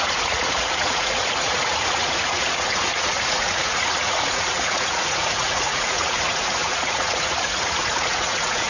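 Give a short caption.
Small mountain stream pouring and splashing over mossy rocks in a steady rush of water.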